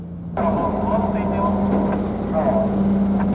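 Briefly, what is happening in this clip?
Steady, low drone of a moored fishing boat's engine running at the quay, with plastic fish baskets knocking now and then as they are handled.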